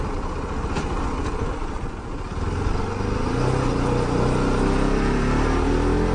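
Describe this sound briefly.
Motorcycle engine running as the bike pulls away from low speed.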